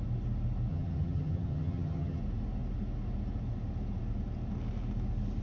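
Steady low rumble of a car's running engine heard from inside the cabin, even and unchanging throughout.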